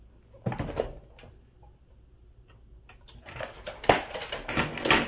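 Rummaging and handling objects, with a book and plastic CD cases among them: a few light knocks and rustles about a second in, then a dense run of clattering and rustling over the last two seconds.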